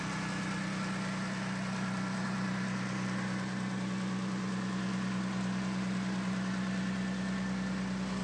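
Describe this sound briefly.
Honda single-cylinder gasoline engine driving a Comet pump on a soft wash skid, running steadily at idle.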